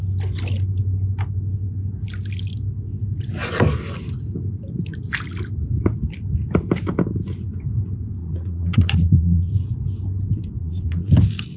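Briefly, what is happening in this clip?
Kayak paddle strokes: water dripping and splashing off the paddle blades over a low rumble.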